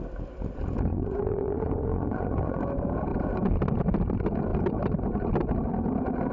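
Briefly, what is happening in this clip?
Steady low wind and road noise on the microphone of a camera mounted on a moving bicycle.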